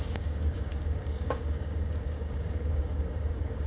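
Oyster mushroom strips frying in oil in a nonstick skillet, stirred with a plastic spatula that knocks against the pan twice early on. A steady low hum runs underneath.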